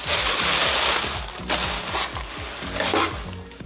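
Plastic sheet-mask packets and shredded paper box filler rustling and crinkling as they are handled, loudest in the first second or so.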